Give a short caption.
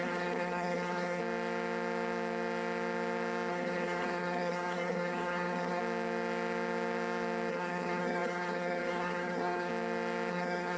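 Foghorn blowing one long, unbroken note, steady in pitch and loudness, low and rich in overtones.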